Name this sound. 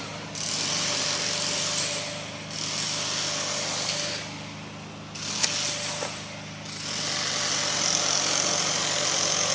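cicadas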